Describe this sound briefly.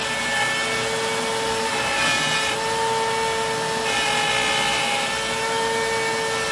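DeWalt compact router spinning a 5D Tactical end mill, cutting out the pocket of an 80% lower receiver held in a jig.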